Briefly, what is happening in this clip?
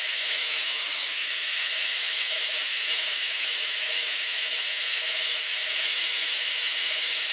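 Handheld electric angle grinder running without a break, its disc grinding away a small piece of wood, with a steady high motor whine. The pitch sags briefly several times as the disc bites into the wood.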